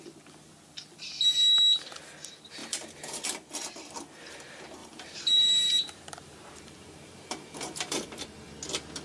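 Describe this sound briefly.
Fire alarm sounder on a conventional fire alarm system sounding a rapidly alternating two-tone alarm, set off by an ionization smoke detector going into alarm.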